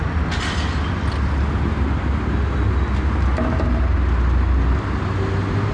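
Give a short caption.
City street ambience: a steady low rumble of road traffic, with a couple of brief faint scuffs and ticks.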